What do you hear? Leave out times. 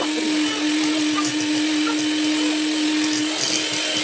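Electric hand mixer running steadily, its beaters mashing boiled potatoes in a glass bowl.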